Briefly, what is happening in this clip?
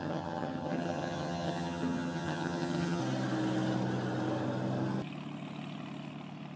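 Heavy military vehicle engines running in several short shots that change abruptly: a steady drone.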